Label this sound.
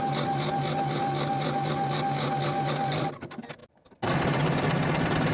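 sewing machine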